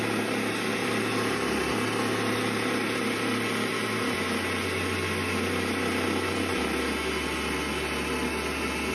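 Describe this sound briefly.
Havells Supermix NV 500 W mixer grinder's motor running steadily at speed, its blades grinding peeled garlic into paste in the steel jar.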